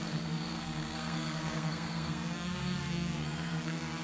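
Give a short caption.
A small camera drone's electric motors and propellers whining steadily at one pitch.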